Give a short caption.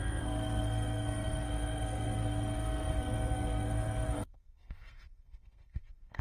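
Helicopter running close by: a steady turbine whine over rotor rumble, in several short stretches joined by abrupt cuts.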